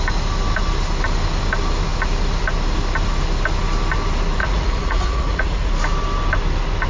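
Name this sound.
truck turn signal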